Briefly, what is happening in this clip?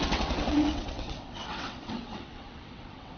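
Eicher tractor's diesel engine chugging with a fast, even exhaust beat as it passes close.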